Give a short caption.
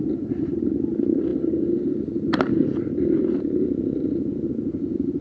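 Dirt bike engines running at idle, a steady rumble.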